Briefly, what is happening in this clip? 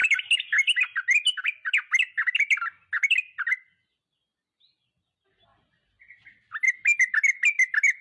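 Caged yellow-vented bulbul (trucukan) singing in long runs of rapid chattering notes.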